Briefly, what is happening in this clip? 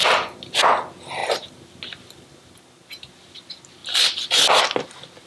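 Kitchen knife cutting through a lemon on a cutting board.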